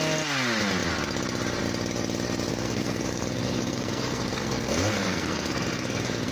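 A petrol-powered drill's small engine comes off high revs to idle about half a second in, idles steadily, and then gives a short rev and falls back to idle about five seconds in.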